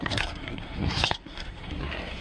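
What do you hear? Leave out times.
Mountain bike descending a dirt singletrack: tyres running over the rough trail with constant noise and many sharp knocks and rattles from the bike as it hits bumps.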